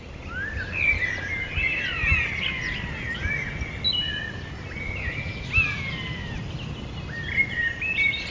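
Songbirds singing and calling together, a busy chorus of overlapping chirps and whistled notes that fades in over the first second.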